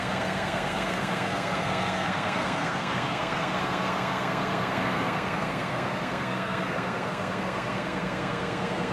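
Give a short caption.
Diesel engines of International Harvester tractors running steadily as the tractors drive past one after another, led by an International 1066 Turbo with its turbocharged diesel.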